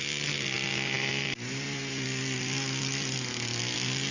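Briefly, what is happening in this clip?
Earthquake mini cultivator's small two-stroke Viper engine running.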